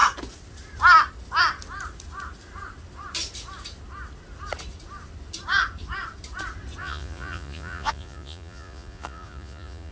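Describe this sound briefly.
Crows cawing over and over in harsh, arched calls.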